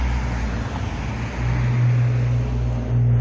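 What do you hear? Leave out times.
Road traffic passing along a town street.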